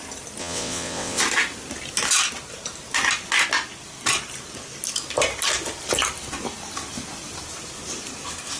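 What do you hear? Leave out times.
Chopsticks clicking and tapping against a plastic takeaway sushi tray and a small sauce dish during eating, with chewing: irregular short clicks and taps scattered throughout.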